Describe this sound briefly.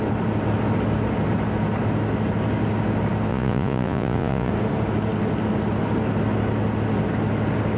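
Tractor-trailer diesel engine and road noise running at a steady speed: an unchanging low drone with a steady hum under it.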